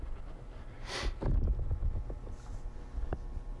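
A man sniffing once, close to the microphone, about a second in, over a continuous low rumble and a few faint clicks.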